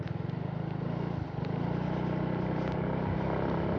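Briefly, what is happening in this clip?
Motorcycle engine running steadily while riding, recorded from on board.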